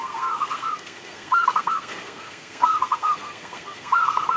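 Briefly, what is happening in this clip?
Zebra dove (perkutut) singing.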